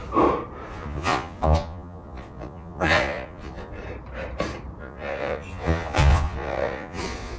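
Dull thuds of three-pump burpees on an exercise mat: hands and feet landing as the body drops into push-ups and the feet jump back in, the loudest thud about six seconds in, with hard breaths between.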